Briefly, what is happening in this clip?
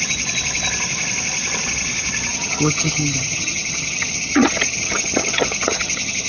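Crickets and other night insects chirping in a dense, steady, shrill chorus, with a few short sharp clicks and knocks scattered through it.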